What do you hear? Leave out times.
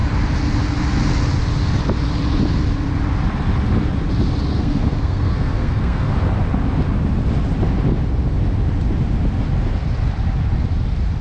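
Dodge Challenger R/T's 5.7 HEMI V8 cruising steadily at low speed, a low engine rumble mixed with tyre hiss on a wet road and wind buffeting the microphone.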